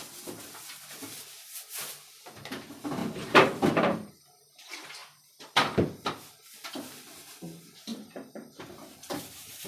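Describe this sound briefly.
Irregular handling noises at a kitchen counter: scattered knocks and rustles.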